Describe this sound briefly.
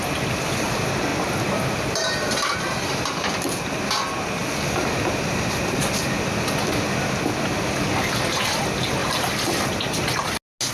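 Metal ladle stirring a simmering soy-and-ketchup marinade in a stainless steel saucepan: liquid sloshing with scattered light clinks of the ladle against the pot, over a steady rushing background noise.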